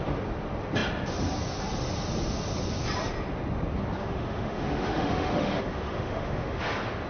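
Car assembly-line machinery running steadily, with a few short knocks and a sharp hiss of air that starts suddenly just over half a second in and cuts off about two seconds later.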